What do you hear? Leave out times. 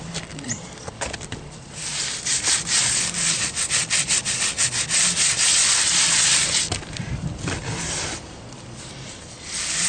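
Cement being rubbed by hand into the face of a concrete-block chimney: gritty, rasping strokes against the block.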